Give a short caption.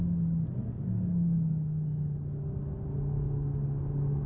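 Stage-1 tuned (650 hp) McLaren 540C's twin-turbo V8, heard from inside the cabin under hard track driving. The engine note climbs in pitch, drops back, and climbs again several times as the car accelerates and lifts.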